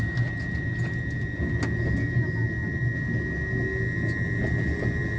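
Inside a passenger train carriage moving slowly out of a station: a steady low rumble of the train running on the track, with a steady high whine throughout and a few faint clicks.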